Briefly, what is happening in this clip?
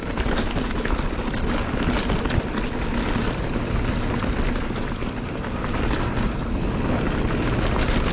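Mountain bike descending a dirt trail at speed: wind rushing over the microphone, tyres on dirt, and the bike rattling and clattering over bumps and roots.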